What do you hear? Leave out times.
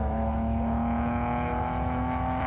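BMW E36 325i's 2.5-litre straight-six through a custom 3-inch mandrel-bent exhaust under hard acceleration.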